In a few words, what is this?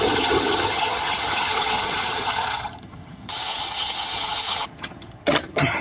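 power ratchet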